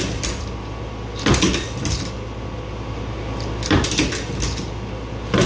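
Cook's Cat Claw bandsaw blade setter worked by its hand lever: four metallic clacks and rattles about two seconds apart, each stroke stepping the steel blade on and setting a tooth.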